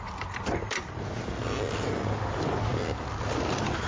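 Two sharp clicks close together just under a second in, the second one louder, over a steady low hum.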